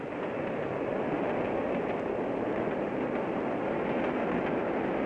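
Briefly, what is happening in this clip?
Steam-hauled passenger train passing close by: the locomotive working and the coaches running over the rails.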